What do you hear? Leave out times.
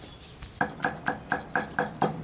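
Knife chopping on a cutting board.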